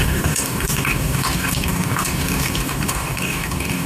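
A smooth miniature dachshund chewing leafy greens from a plastic slow-feeder bowl: faint, irregular crisp crunches and clicks, most of them in the first half.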